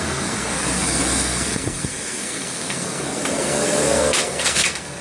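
Steady low street and wind rumble that eases about one and a half seconds in as the doorway is passed, with a few sharp clatters near the end.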